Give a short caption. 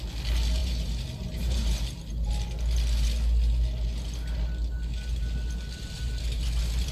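Cable car cabin riding up its cable.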